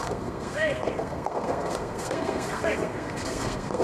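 Soft tennis rubber ball struck by rackets during a doubles rally: three sharp pops, two close together in the middle and one near the end. Short shouted calls from the players come between the hits.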